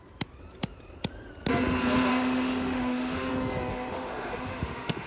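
Snowmobile engine running hard at high revs. It comes in suddenly about one and a half seconds in and holds a nearly steady pitch as the sled carves across a steep powder slope. A few sharp clicks come before it.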